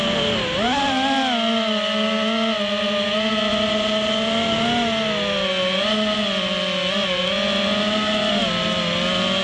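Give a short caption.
Racing quadcopter's brushless motors and Ethix S3 propellers whining in flight, the pitch rising and falling with the throttle.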